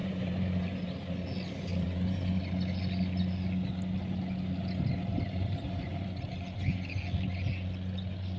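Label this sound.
combine harvester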